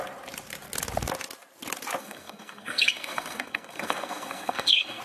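Budgerigars scrabbling and fluttering as they are handled in a plastic tub: many claw scrapes and clicks on the plastic, rustling wings, and a few short chirps about two and a half and four and a half seconds in.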